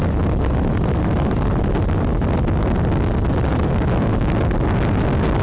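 Heavy wind buffeting a phone's microphone as the camera moves down the snow slope: a loud, steady rush with a deep rumble.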